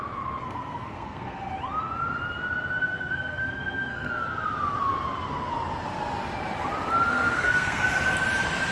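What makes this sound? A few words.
siren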